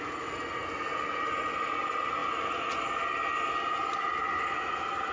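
O gauge model train running on three-rail track: a steady rolling and motor hum from the MTH RailKing SD45 and its freight cars, swelling slightly in the middle, with two sharp clicks about two and a half and three and a half seconds in.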